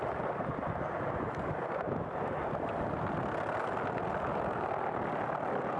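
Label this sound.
skateboard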